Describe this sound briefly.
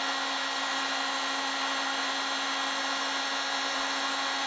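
Heat gun blowing hot air, its fan motor running with a steady whine.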